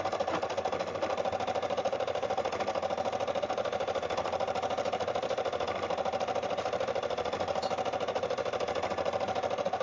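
Brother SE600 computerized embroidery machine stitching steadily, its needle running at a rapid, even rate while the embroidery arm moves the hoop. A single sharp click sounds near the end.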